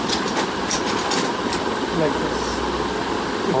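Steady hum of a wall air conditioner in a small shop, with a run of faint light clicks in the first couple of seconds.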